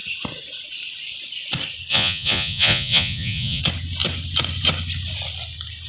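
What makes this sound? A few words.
hoe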